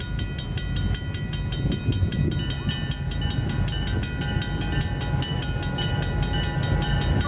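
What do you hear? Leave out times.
Pan Am Railways diesel locomotives approaching a grade crossing, with a fast steady ringing, likely the crossing bell.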